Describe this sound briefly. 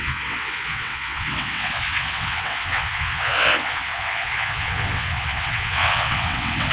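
Heavy rain falling steadily onto a flooded yard, drops splashing into standing water as a constant hiss.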